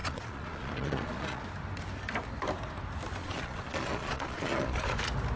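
Hard plastic figure parts clicking and knocking as they are handled and set down on a table, a few sharp taps scattered through, over a low steady hum that grows louder near the end.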